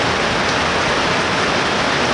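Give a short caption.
Heavy rain pouring down steadily, a dense even rushing hiss that does not let up.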